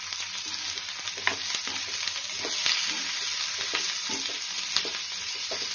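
Sliced onions, garlic and whole spices sizzling in hot oil in a kadai as a wooden spatula stirs them, with a steady hiss and a run of short scrapes and knocks of the spatula against the pan.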